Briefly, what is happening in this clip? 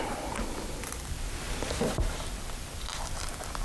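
Crisp pizza crust crackling in sharp little clicks as a slice is torn off and bitten into, with chewing.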